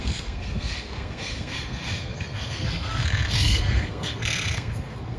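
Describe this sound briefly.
Park birds calling and chirping.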